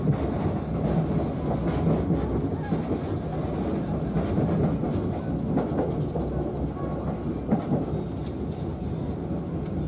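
Passenger train running, heard from inside the coach: a steady rumble of wheels on rail with irregular clicks and clacks as the wheels cross rail joints and points.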